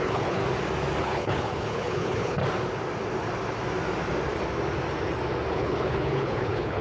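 Steady traffic noise of idling and passing vehicles with a low, even hum, broken by two short knocks about one and two seconds in.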